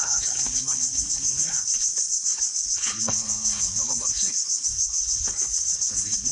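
A loud, steady, high-pitched insect chorus that pulses rapidly throughout. A man's voice is heard twice in the middle, each a drawn-out sound of a second or more.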